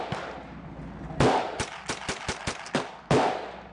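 Three loud rifle shots from an AR-style semi-automatic rifle, at the very start, about one and a half seconds in and near three and a third seconds, each ringing out with a long echo. A string of fainter sharp cracks falls between the second and third. Firing stops after the third shot as the rifle jams.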